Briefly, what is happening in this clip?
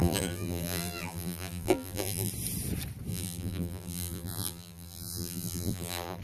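Scattered clinks and knocks of metal pots and dishes being handled and washed in a plastic basin.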